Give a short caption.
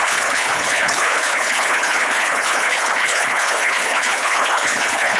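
A large audience applauding, a steady unbroken round of clapping.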